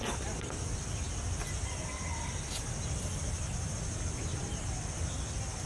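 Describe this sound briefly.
Outdoor ambience dominated by a steady high-pitched insect buzz, over a faint low rumble.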